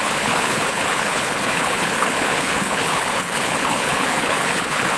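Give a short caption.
A small forest stream rushing over rocks.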